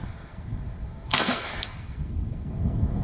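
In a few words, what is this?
suppressed gunshot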